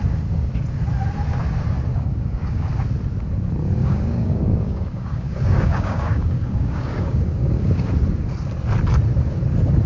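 Heavy wind buffeting the microphone over a Toyota 4Runner's engine as it crawls up a rocky slope. The engine revs rise and fall about halfway through, and tyres crunch over rock and gravel a couple of times.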